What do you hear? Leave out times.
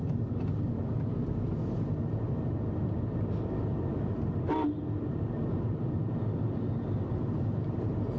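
Steady road and engine rumble inside a moving car's cabin.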